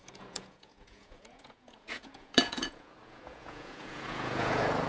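A few light clicks and one sharp metallic clink as a hand tool works copper coil wire into the slots of an electric motor stator. Then a passing vehicle swells up and fades away over about two seconds.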